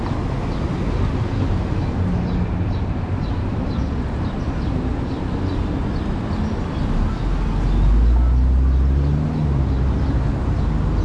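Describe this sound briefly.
Downtown street traffic heard from the sidewalk: a steady wash of passing cars and other vehicles.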